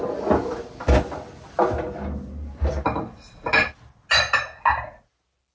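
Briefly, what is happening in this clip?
Handling sounds of a small countertop oven and a ceramic planter being set down on a stone countertop.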